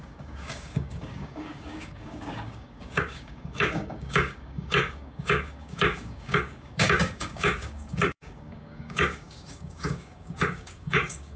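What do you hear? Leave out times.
Kitchen knife cutting vegetables on a wooden cutting board.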